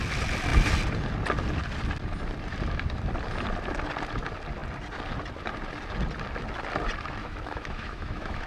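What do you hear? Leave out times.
Mountain bike riding down a dry dirt singletrack: tyres crunching over loose gravel and dry leaf litter.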